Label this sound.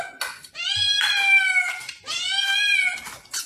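cat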